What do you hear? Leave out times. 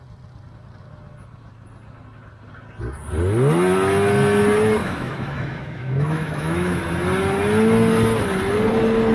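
A vintage Polaris snowmobile's two-stroke engine running out on a ride, its pitch rising and falling.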